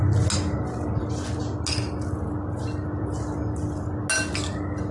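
Metal spoon stirring a moist mashed-potato and vegetable mixture in a glass bowl: soft repeated squishing scrapes, with three sharp clinks of the spoon against the glass, the loudest about three and a half seconds in.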